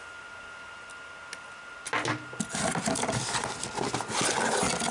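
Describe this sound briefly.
Cardboard box and plastic wrapping being handled during unboxing: bursts of rustling, crinkling and scraping, with quiet pauses between them.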